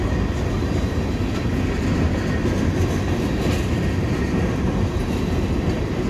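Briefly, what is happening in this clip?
Freight train's covered hopper cars rolling past: a steady rumble of steel wheels on the rails, with occasional clicks as the wheels cross rail joints.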